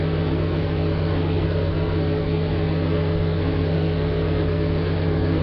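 Steady low electrical hum with a constant hiss, unchanging throughout.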